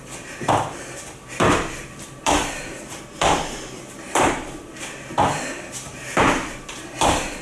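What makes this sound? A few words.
taps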